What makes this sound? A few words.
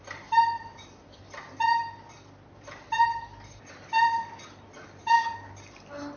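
cable machine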